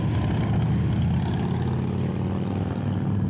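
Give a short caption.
Road traffic passing.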